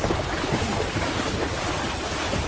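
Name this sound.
water splashing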